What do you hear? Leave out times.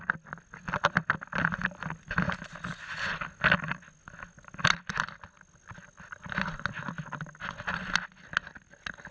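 Handling noise from an action camera carried while walking: a steady run of knocks, bumps and rubbing from the swinging camera, with footsteps. A faint steady high whine sits underneath.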